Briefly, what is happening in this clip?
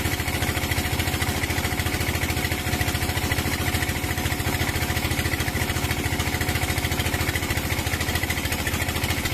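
Sawmill machinery running with a steady engine drone.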